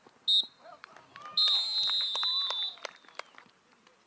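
Referee's whistle: a short blast about half a second in, then a long held blast lasting over a second, the short-short-long pattern that signals full time.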